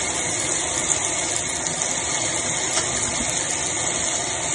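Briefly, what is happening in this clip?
Kitchen sink spray head running steadily, fine streams of water showering onto a parrot's feathers and into the sink with an even hiss.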